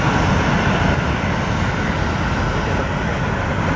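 Boeing 737 airliner's jet engines running at approach power as it comes in to land: a steady jet noise that holds at the same level.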